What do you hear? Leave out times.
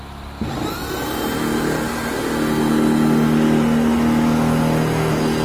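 A motor running steadily with a low hum.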